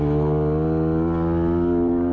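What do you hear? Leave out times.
Small race motorcycle engine heard from on board the bike, running hard at high revs with its pitch climbing slowly as it accelerates, broken by about five quick drops in revs as the rider shifts or rolls off for corners.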